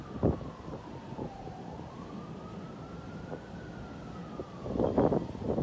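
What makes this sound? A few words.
siren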